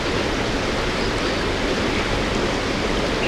Soundscapes > Nature
Stream Running Water and Birds
Running water just down stream where there used to be a mill long time ago. It's spring time so the birds are chirping from above. The birds are much more prominent in the hight channels as a consequence. Recorded in 6 channels surround, L, R, Ls, Rs, Lt and Rt. The uploaded file has10 channels to easily fit into a Dolby Atmos bed track in the following channel layout: L, R, C, LFE, Ls, Rs, Lr, Rr, Lt, Rt. The C, LFE, Lr and Rr are left empty. Try panning the surrounds into the rear channels to get a more immersive sound.